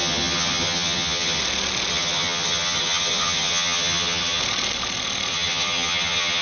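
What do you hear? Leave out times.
Peake Micro miniature oscillating steam engine running fast and steadily, a continuous hum, over the steady hiss of the pencil torch flame heating its little boiler. A few faint ticks late on.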